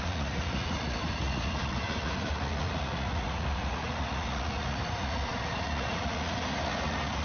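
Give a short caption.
Double-stack intermodal freight cars rolling past on steel rails.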